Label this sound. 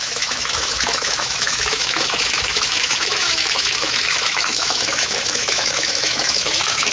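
water splashing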